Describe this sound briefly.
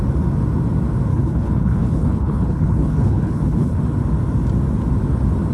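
Steady cabin noise of a Boeing 737-900ER on approach with flaps extended, heard from a window seat over the wing: an even low rumble of airflow and the CFM56-7B engines, with a faint steady tone above it.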